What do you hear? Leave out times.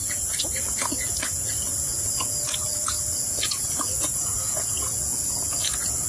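Steady, high-pitched insect chorus throughout, with scattered short clicks and crackles from bread and a plastic bag being handled and food being eaten close to the microphone.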